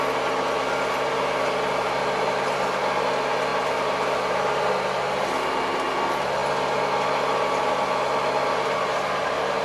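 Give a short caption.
Kubota 75 hp tractor's diesel engine running steadily, heard from inside the closed cab.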